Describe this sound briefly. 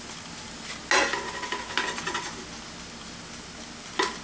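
Spatula knocking and scraping against a nonstick frying pan as small cakes are turned.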